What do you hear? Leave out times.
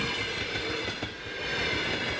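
Passenger coaches of a locomotive-hauled train rolling past close by at speed. The wheels clack over the rail joints in a steady repeating rhythm.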